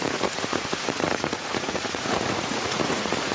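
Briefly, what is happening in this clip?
Heavy monsoon rain falling steadily on forest foliage and a puddled dirt trail, a dense, even hiss of countless drops.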